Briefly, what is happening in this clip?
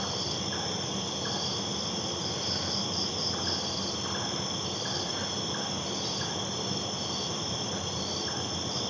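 A night chorus of crickets: a steady high-pitched drone.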